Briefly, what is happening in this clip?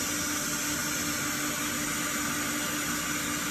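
Four-head CNC router running.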